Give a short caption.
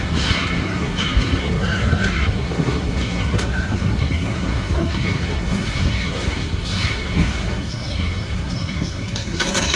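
Open passenger cars of a narrow-gauge railroad rolling along the track.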